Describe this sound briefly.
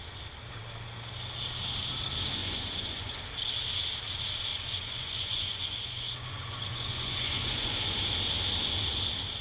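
Honda Nighthawk 750's inline-four engine running under way on a ride.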